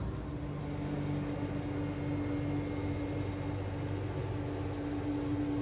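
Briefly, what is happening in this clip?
Hydraulic machinery of a 1964 Gebauer lift running, a steady mechanical hum with oil rushing and foaming into the tank.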